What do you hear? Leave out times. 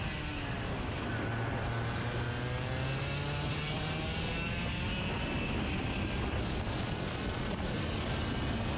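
An engine running throughout, its pitch slowly sinking and rising as its speed changes, over a steady rushing noise.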